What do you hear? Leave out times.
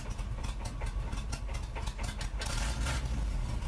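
The 1978 Chevy K20's GM V8 engine starts and runs at idle with a lopey, uneven beat. The owner says it sounds like it's camming and guesses at dirt in the carburetor.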